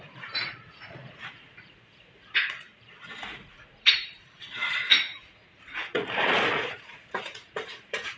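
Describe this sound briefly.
Steel bricklaying trowel clinking, tapping and scraping against clay bricks and mortar as bricks are set in place: a run of sharp clinks and taps.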